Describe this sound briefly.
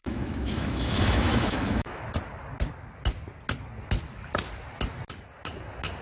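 Tent peg being hammered into the ground.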